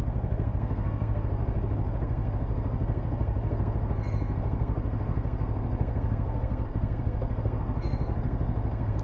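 TVS Apache RTR 200 4V's single-cylinder engine idling steadily, with two brief light ticks about three and a half and seven and a half seconds in. The owner reports an intermittent 'katkat' clatter at idle that is absent while riding and worse on a cold start.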